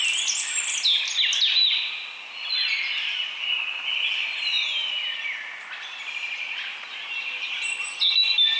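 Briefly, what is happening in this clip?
Many songbirds singing and calling together, with high chirps and quick rising and falling whistles throughout.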